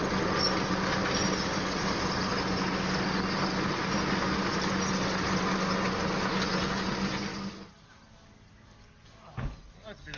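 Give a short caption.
A truck engine running steadily while it tows a recovered car.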